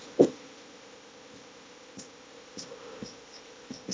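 Dry-erase marker writing on a whiteboard: a few faint, short strokes, the clearest about half a second in, with near silence around them.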